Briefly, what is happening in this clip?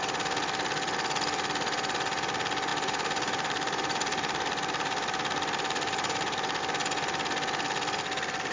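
8 mm film projector running: a steady mechanical whir with a constant high hum and no breaks.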